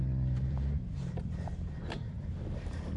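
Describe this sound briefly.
Dirt bike engine running while being ridden.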